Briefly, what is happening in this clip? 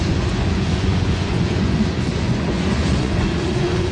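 Freight train cars rolling past on the main line: tank cars, boxcars and autoracks. A steady low rumble of steel wheels on rail that holds at an even level throughout.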